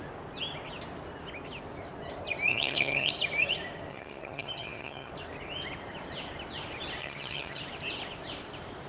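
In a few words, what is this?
bird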